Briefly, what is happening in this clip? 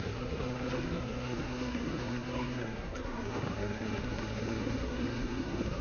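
BMW G310GS motorcycle's single-cylinder engine running steadily while riding in city traffic, with road noise over a steady low hum.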